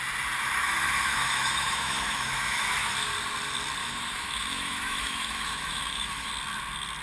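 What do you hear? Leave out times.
Road traffic heard from a moving bicycle: motorcycle and other vehicle engines passing close by, swelling and fading several times over a steady road rumble.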